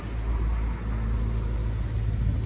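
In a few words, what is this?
engine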